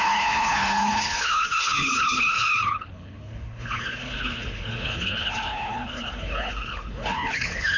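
Car tyres squealing as small hatchbacks drift in tight circles, with the engines running underneath. The squeal dips and climbs again about a second in and breaks off about three seconds in. A second long squeal follows from about four to seven seconds.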